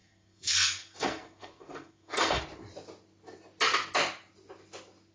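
About five sharp knocks and clacks with lighter clicks between them: hard parts of a portable computer embroidery machine being handled and set down while it is taken apart.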